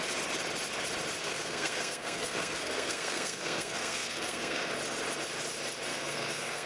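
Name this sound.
gas torch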